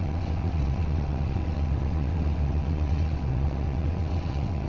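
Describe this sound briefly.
Dennis Dart SLF single-deck bus with a Euro 3 Cummins diesel engine, heard from inside the saloon, running steadily on the move: a loud, even low drone over road noise.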